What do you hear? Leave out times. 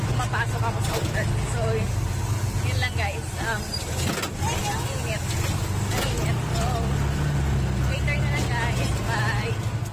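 A woman talking over the steady low drone of a motor vehicle's engine, heard from inside the moving vehicle.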